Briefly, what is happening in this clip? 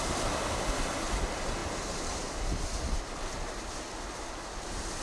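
Sea waves breaking and splashing over a rocky breakwater, the surf swelling and fading several times.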